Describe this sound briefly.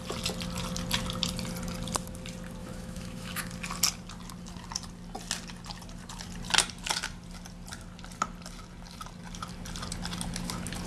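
German Shepherd dog chewing raw chicken, with irregular sharp crunches as it bites down, over a steady low hum.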